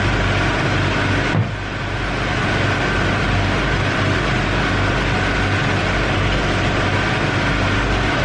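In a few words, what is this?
machine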